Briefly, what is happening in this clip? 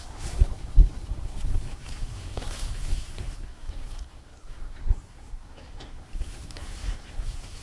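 Uneven low rumble on the phone's microphone, with rustling and brushing of tomato leaves and stems as a hand moves through the plants.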